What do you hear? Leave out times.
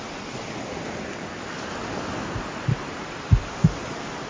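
Ocean surf washing onto a beach, rising and falling in two slow swells.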